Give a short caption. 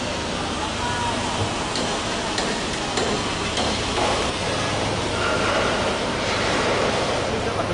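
Steel pallet racking being erected.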